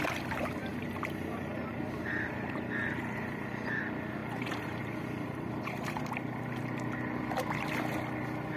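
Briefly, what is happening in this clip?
Hands splashing and sloshing in shallow water at a muddy bank edge.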